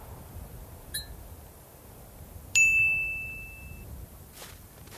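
A single bright bell-like ding rings out just past halfway and dies away over about a second, after two faint short pips, over a low steady rumble. Footsteps begin near the end.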